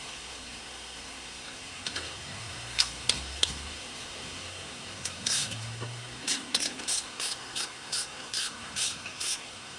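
Socket ratchet clicking as brake caliper bolts on a Ford F150's rear axle are loosened and spun out. A few scattered clicks, then a regular run of about three clicks a second near the end.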